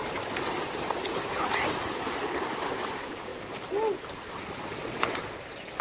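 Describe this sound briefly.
Surf washing steadily against the granite jetty blocks.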